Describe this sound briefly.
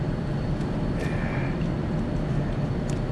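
Steady low mechanical drone at a constant level, with a few faint clicks and knocks of parts being handled.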